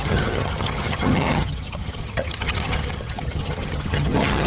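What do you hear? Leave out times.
Brief voice calls to the working terriers, with the rustle and scuffle of the dogs moving through straw muck and plastic sheeting in the quieter stretch between the calls.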